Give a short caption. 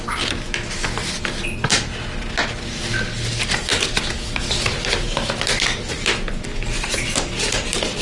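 Paper rustling and crinkling: pages of a thick bound booklet and a loose slip of paper being handled and turned, in short, irregular rustles.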